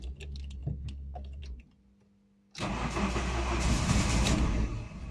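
Car engine cranked by its starter on its first start after a piston-ring replacement. A short try of about two seconds comes first, then after a brief pause a longer, louder try of nearly three seconds that cuts off without the engine settling into idle. The owner puts the trouble down to not enough petrol having been pumped through.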